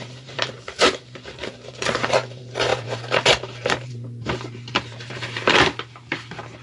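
A flat paper mailer torn open and crinkled by hand: a run of irregular rips and paper crackles, the sharpest about a second and a half, three and a half and five and a half seconds in, over a steady low hum.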